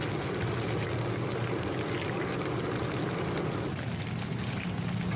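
Chicken pieces deep-frying in a kadai of hot oil: a dense, steady sizzle full of small crackling pops, over a steady low rumble.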